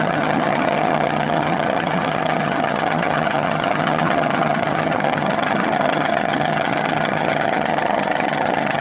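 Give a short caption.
Restored British Seagull two-stroke outboard motor running steadily in a test tank.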